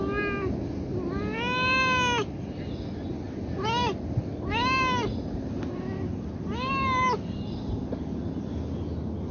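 A cat meowing five times over about eight seconds, each meow rising and then falling in pitch, the second one the longest, over steady background noise.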